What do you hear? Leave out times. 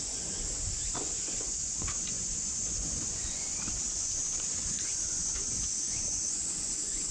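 Steady high-pitched chorus of insects, the loudest sound throughout, over the low rumble of a bicycle rolling along a paved path in the wind, with a few faint clicks.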